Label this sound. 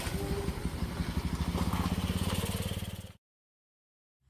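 engine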